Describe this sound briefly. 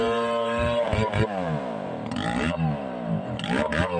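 Chainsaw cutting a large tree trunk.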